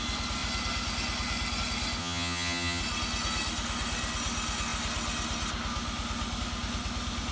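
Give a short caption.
Vertical band saw running steadily while ripping an albasia log lengthwise into boards, the machine's even drone and the blade's cut carrying through without a break.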